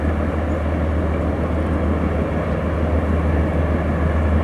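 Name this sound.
diesel locomotive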